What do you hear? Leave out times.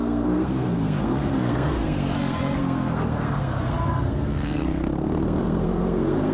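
Four-stroke motocross bike engine breathing through an FMF Factory 4.1 RCT exhaust, revving up and dropping back over and over as the throttle is worked on the track.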